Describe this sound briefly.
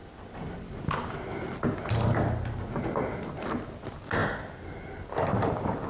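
Irregular metallic clicks and clinks of a wrench turning and tightening the adjustment nut on a BAL Accu-Slide slide-out cable's threaded shaft, which is held by locking pliers.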